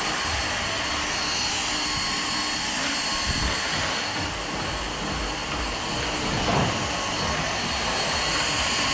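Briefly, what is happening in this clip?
Stick vacuum cleaner running steadily: a continuous high whine over a rush of air, with a couple of low thuds from the floor head being moved.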